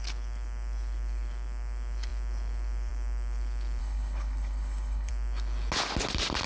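Red bijli firecrackers, a string of 100, going off in a rapid, irregular run of sharp cracks that starts about six seconds in, over a steady background hum.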